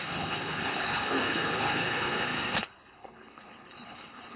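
Outdoor background hiss with a short rising bird chirp. A single sharp click comes nearly three seconds in, after which the background suddenly drops to near quiet and another brief chirp follows.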